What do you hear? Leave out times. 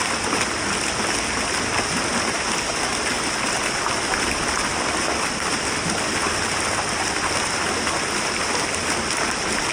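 Steady, even hiss of falling water splashing, unchanging throughout.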